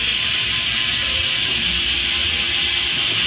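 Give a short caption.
Electric motors and plastic gear trains of a LEGO Technic model mobile crane whirring as they raise the boom toward vertical. The motors run in stretches that stop and start several times.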